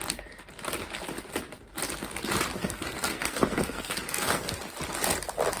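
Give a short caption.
Packaging crinkling and rustling in uneven bursts as a parcel is unwrapped by hand.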